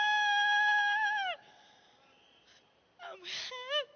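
A female singer holds a long high final note that bends down and cuts off about one and a half seconds in. After a short pause there is a brief breathy vocal sound, a gasp or exhale, near the end.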